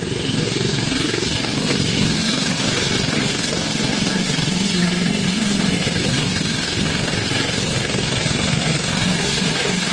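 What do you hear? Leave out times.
The 3-horsepower Briggs & Stratton four-stroke engine of a 1960s Goodall rotary push mower runs steadily while cutting grass.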